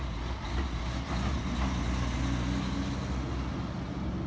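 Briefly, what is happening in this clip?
Heavy diesel trucks driving one after another through a roundabout, their engines rumbling as they slow and pull away.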